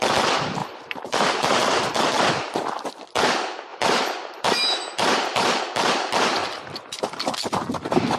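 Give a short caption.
Pistol shots fired in quick pairs and short strings, with brief pauses between the strings.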